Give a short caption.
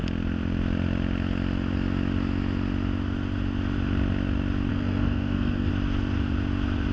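An engine running continuously, its steady drone shifting in pitch a few times.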